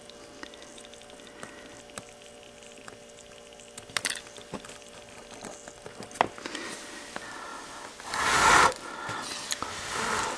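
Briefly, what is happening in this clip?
Small clicks and rustles of hands working a soldering iron and a wire at an XT60 connector, over a faint steady hum.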